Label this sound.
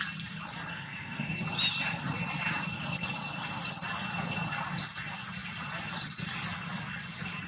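bird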